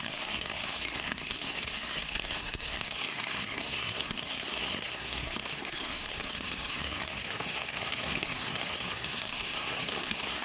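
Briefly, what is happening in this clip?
Flux-core welding arc from a Harbor Freight Titanium 125 welder, crackling steadily as a bead is run slowly along a seam.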